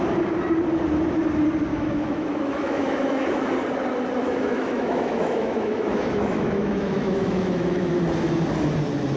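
Metro train running into the station and slowing, its whine falling steadily in pitch over the rumble of wheels on the rails.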